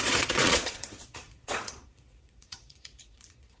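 Thin plastic (CPE) packaging bag crinkling and rustling as a cable is pulled out of it, with a sharper crackle a little under a second in. The rustling dies away after about two seconds, leaving a few faint ticks.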